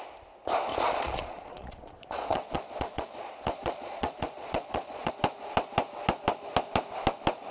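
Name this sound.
pistol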